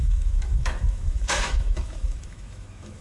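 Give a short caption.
Asparagus and potatoes sizzling on a gas grill's hot grates as they are moved around.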